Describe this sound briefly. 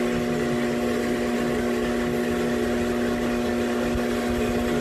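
Steady electric motor hum with several constant pitched tones, typical of a motor driving the turntable slowly, with a few dull low thumps now and then.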